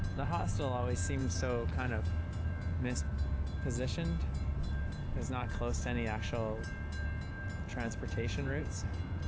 East Village, Calgary, AB, Canada - Hostel
This is my Village
Tomas Jonsson
8 April